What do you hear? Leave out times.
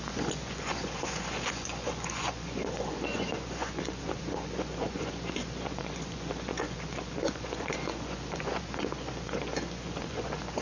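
Close-miked chewing and biting of a soft, sugar-dusted cream-and-bean-paste doughnut: wet mouth sounds and lip smacks, with a few sharper clicks standing out.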